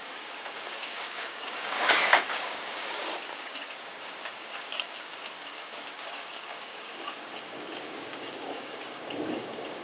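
Thunderstorm rain falling steadily, a dense hiss full of small ticks from drops hitting close by. About two seconds in there is a short, louder burst of noise.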